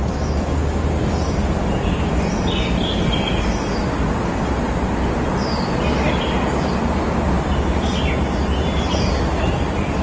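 A small bird chirping over and over, short falling calls about once a second, over a steady low outdoor rumble.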